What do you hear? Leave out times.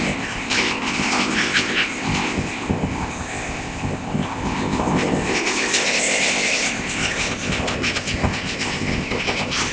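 Heavy road traffic passing close by: trucks, including a container tractor-trailer, and motorcycles.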